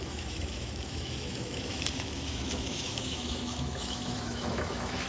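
Calm sea washing at the shoreline: a steady hiss with fine crackling over a low rumble.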